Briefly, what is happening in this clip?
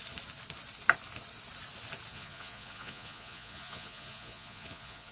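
Raw egg frying on the hot, carbon-crusted bottom of an upturned pot over a hobo stove: a steady high sizzle with small crackles and pops.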